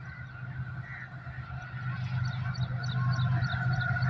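GEU40 diesel-electric locomotive approaching from a distance: a steady low drone with a faint steady whine above it, growing louder. Short high chirps repeat several times a second in the second half.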